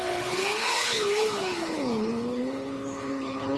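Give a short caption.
Sportbike engine revving hard, its pitch climbing and dropping again and again as the throttle is worked during stunt riding.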